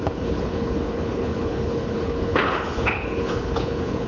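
Steady low hum of room tone, with a faint tap soon after the start, a short rustle of handling about two and a half seconds in, a brief high tone just after it, and another faint tap near the end.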